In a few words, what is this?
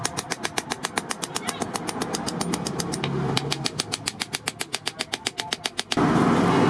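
hammer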